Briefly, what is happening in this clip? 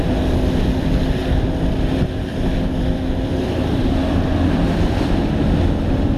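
Outboard motors of a Shark Cat catamaran running steadily at cruising speed, with water rushing past the hull and wind buffeting the microphone.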